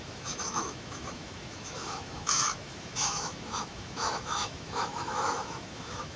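Sharpie fine-point felt-tip marker drawing on paper: faint short strokes of the tip across the page, irregular, more than one a second, the loudest about two seconds in.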